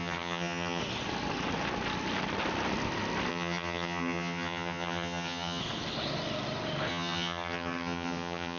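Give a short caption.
Go-kart engines running, heard from onboard a kart, their pitch slowly rising and falling as the karts speed up and slow through the corners.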